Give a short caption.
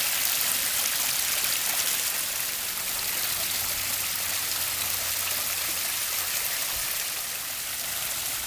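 Water running steadily over the small stone spillways of a koi pond's rock-lined stream and waterfalls, a continuous splashing trickle.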